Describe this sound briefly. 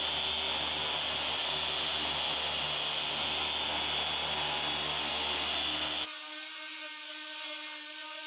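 Electric rotary polisher with a foam pad buffing a lawn tractor's painted hood, its motor running steadily with a whine.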